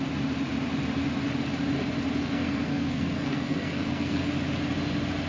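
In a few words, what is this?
backhoe loader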